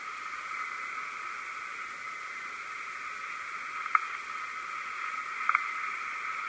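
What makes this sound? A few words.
wakeboard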